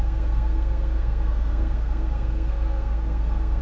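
Steady low hum with a faint higher tone above it, and a brief low thump at the very start.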